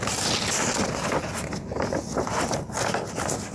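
Sheets of drawing paper rustling and crinkling as they are handled close to the microphone, a run of irregular crackles.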